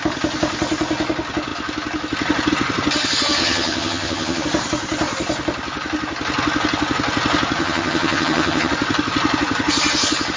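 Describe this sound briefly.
Stationary engine running steadily, driving a circular saw through belts and pulleys. Several times the spinning blade cuts into mahogany boards, each cut a brief burst of high hiss over the engine.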